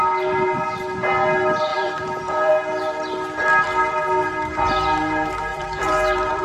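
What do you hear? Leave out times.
Church bells pealing, several bells struck over and over so that their tones overlap in a continuous ringing.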